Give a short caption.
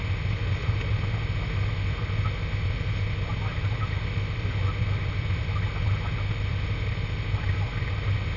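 Steady drone of engine and airflow noise inside an airliner's flight deck on approach, with a constant low hum underneath.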